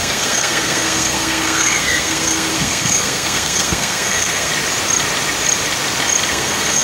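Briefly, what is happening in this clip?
Outdoor natural ambience.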